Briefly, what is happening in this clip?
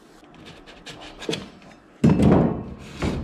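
A tube being forced down through a block of rigid foam insulation board to punch out a round plug: a run of small knocks and clicks.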